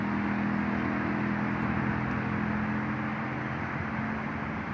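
Steady low mechanical hum over a rushing noise, with droning low tones that fade about four seconds in.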